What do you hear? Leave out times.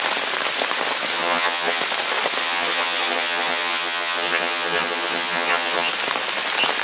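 Heavy rain pattering steadily on a surface.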